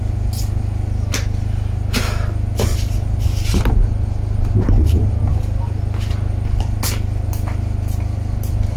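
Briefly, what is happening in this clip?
Scattered light clicks and knocks over a steady low hum.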